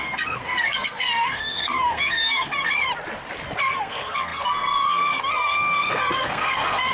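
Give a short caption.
A flock of gulls calling over one another, many short rising-and-falling cries overlapping.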